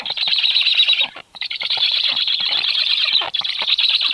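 Black stork chicks calling on the nest: a fast, continuous run of repeated notes, breaking off briefly twice.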